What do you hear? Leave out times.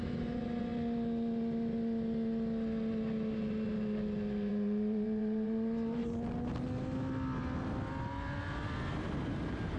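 A racing motorcycle engine running hard.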